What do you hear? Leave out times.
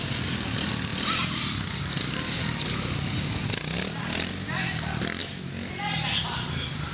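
Trials motorcycle engines running as riders ride them on the rear wheel, mixed with voices.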